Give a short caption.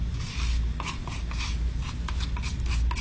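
Metal spatula scraping and scooping wet dental stone against the sides of a flexible rubber mixing bowl, many short irregular scrapes and clicks, over a steady low hum.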